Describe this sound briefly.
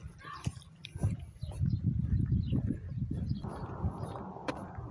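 Footsteps of a person walking on an asphalt path, a run of irregular dull thuds with some rumble on the microphone.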